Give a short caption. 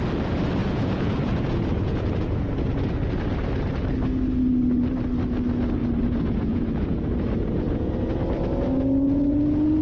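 Motorcycle at racing speed heard through an onboard camera: heavy wind rush over the engine note. The engine note climbs in pitch several times as the bike accelerates out of corners.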